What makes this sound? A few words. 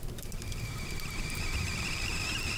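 whistling tone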